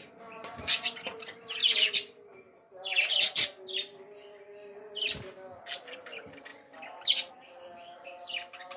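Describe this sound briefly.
A flock of budgerigars chattering.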